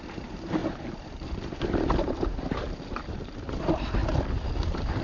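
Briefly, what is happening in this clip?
Mountain bike riding fast down a dry dirt forest trail: continuous tyre and ride noise with frequent knocks and clatter from the bike over roots and rocks, under a low rumble of wind on the microphone.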